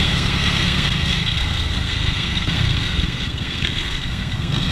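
Wind rushing over a helmet-mounted camera while a KTM Duke 690's single-cylinder engine runs steadily underneath at street riding speed.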